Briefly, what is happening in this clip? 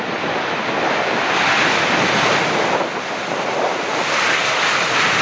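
Boeing 747-8F's four GEnx jet engines during landing rollout on a flooded runway, with reverse thrust kicking up spray.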